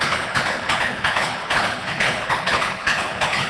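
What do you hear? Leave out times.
Honda VTX 1300R's V-twin engine idling through aftermarket Vance & Hines exhaust pipes, a loud, steady pulsing beat.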